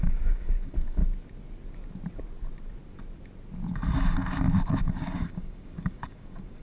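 Snowboard sliding over groomed snow, with low rumble and scattered knocks from wind and movement on the helmet camera's microphone. About three and a half seconds in, a louder scrape of the board on the snow lasts a little under two seconds.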